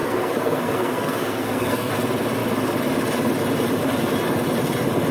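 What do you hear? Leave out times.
Helicopter hovering overhead while lifting a wooden utility pole on a long cable line: a loud, steady rotor and engine drone that holds even throughout.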